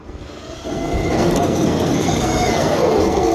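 An electric power tool's motor running loud, its whine rising and then falling in pitch over a couple of seconds.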